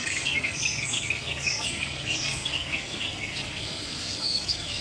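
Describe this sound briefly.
Songbirds singing outdoors: quick repeated chirps and trills throughout.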